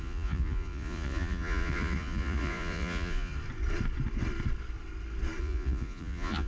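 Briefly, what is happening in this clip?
Dirt bike engine revving up and down again and again as the bike is ridden hard along a tight trail, with a few sharp knocks and clatter along the way.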